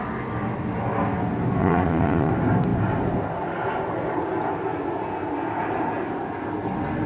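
Steady low rumble of a distant engine, swelling slightly about one and a half seconds in.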